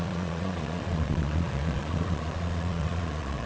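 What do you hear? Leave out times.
Toyota 4Runner's 4.0-litre V6 idling steadily.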